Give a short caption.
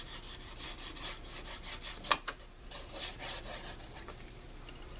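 Black cardstock pages being handled and slid over a cutting mat: faint rustling and rubbing of paper with a few light taps.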